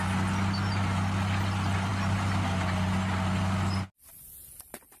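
Crawler bulldozer's diesel engine running under load, a steady low drone with a constant hum. It cuts off abruptly about four seconds in.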